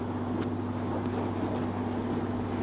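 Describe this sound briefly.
Outboard motors of center-console boats running at speed, with water rushing off the hulls.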